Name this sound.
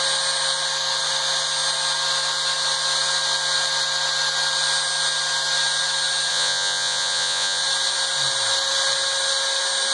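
CNC router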